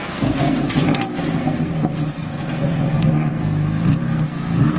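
BMW 3 Series saloon's engine idling with a steady low exhaust note.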